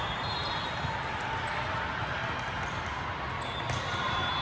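The steady din of a volleyball tournament in a large, echoing hall: many people talking and calling, with sharp slaps of volleyballs being passed and hit.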